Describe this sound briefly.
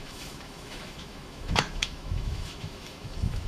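Hands pressing and spreading oiled dough flat on a wooden board: soft dull thumps and scattered light knocks and taps against the board.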